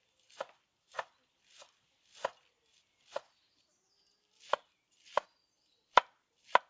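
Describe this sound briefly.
A broad-bladed kitchen knife chopping fresh leafy herbs on a wooden cutting board.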